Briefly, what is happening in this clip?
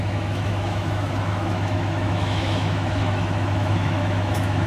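Dried fish (tuyo, which the cook calls baby mackerel) frying in a pan of oil.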